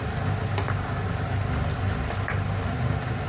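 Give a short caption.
Soy-vinegar adobo sauce bubbling at a simmer in a pot.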